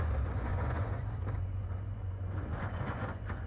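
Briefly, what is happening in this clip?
Pickup truck with a front-mounted snowplow working, its engine a steady low rumble that rises and falls as it pushes snow.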